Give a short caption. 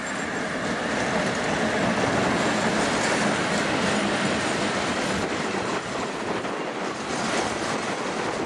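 Vintage passenger carriages of a historic train rolling past at close range, their wheels rumbling and clacking over the rail joints.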